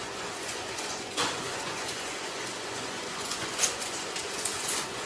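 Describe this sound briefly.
Crinkles and small clicks of a thin plastic wrapper being peeled off a slice of cheese.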